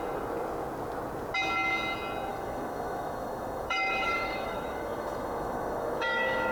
Sv. Kliment
Bells that ring to tell the time every 15 min.